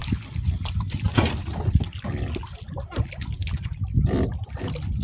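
Water sloshing and trickling at a small boat's side, with scattered small clicks and knocks from hands working fishing line and tackle.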